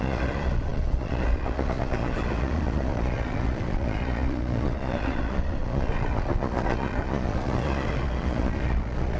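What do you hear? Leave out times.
Double-stack intermodal freight cars rolling past at track speed: a loud, steady rumble and clatter of steel wheels on the rails.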